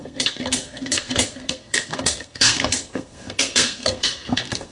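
Hand-held tubing cutter clicking in quick, uneven strokes, about three or four clicks a second, as its handle is squeezed again and again to cut through clear vinyl drain hose.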